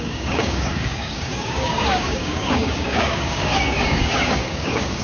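Several slot car electric motors whining as the wing cars race around the banked track, their pitch sweeping up and down over and over as they accelerate down the straights and brake into the turns.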